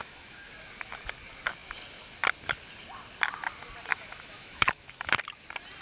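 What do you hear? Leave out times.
Water splashing and slapping against a camera's waterproof housing at the surface of a swimming hole, in irregular sharp slaps over the steady rush of a waterfall.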